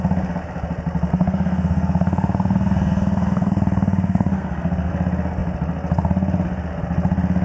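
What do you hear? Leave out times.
1939 Red Panther Model 40's single-cylinder engine running, heard close up from the handlebars as the bike moves off and rides along, its note dipping briefly a few times.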